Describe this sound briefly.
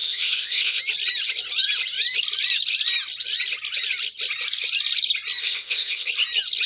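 Dense, continuous high-pitched chirping and twittering of many small birds, a flock of songbirds calling over one another without a break.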